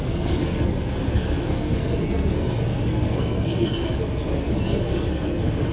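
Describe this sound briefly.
Freight train of covered hopper cars rolling past.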